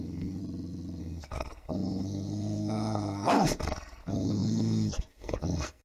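Dog growling in several long, low rumbles, with one sudden loud snarl about three and a half seconds in. The sound cuts off abruptly near the end.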